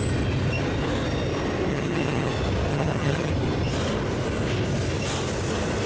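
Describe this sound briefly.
Double-stack intermodal container train rolling past close by: a steady loud rumble of well-car wheels on the rails, with thin high wheel squeals at times.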